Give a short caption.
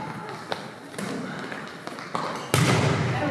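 Volleyball being hit and thudding on a hard gym floor, with many sharp knocks through the rally. Players' voices and calls run between the knocks, echoing in the large hall.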